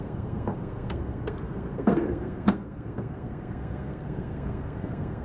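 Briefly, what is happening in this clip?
The vending machine's refrigeration condensing unit, just started, running with a steady hum. Over it come scattered metal clicks and a couple of knocks.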